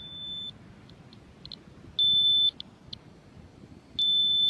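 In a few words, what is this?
radiation detector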